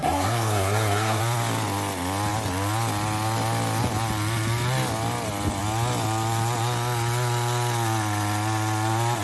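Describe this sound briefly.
Small two-stroke chainsaw at full throttle cutting through an old mahogany trunk, its engine note wavering and dipping under the load of the cut.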